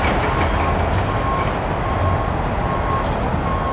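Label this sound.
crossing bell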